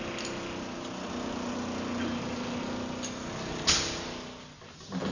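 Pneumatic air hammer with a panel-cutting bit running steadily as it slices down the middle of a steel car quarter panel, the cut metal curling up out of the slit. A sharp metallic crack comes about four seconds in, then the tool goes quiet and starts again briefly near the end.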